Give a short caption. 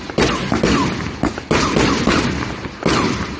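A 92-shot firework cake firing: clusters of loud bangs and crackling bursts with short gaps between them.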